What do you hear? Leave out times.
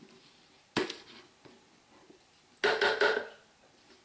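Spoon knocking and scraping inside a plastic tub to get the last of the solid soaping oils out into a crockpot.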